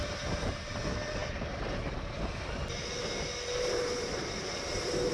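Wind buffeting and tyre rumble from an electric pit bike rolling along a footbridge deck at speed. A faint steady electric-motor whine comes in about halfway through.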